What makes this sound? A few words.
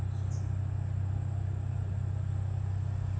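ambient rumble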